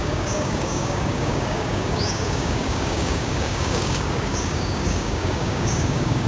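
Outdoor forest ambience: a steady hiss with short high chirps every second or so, one rising, and a brief rustle about halfway through.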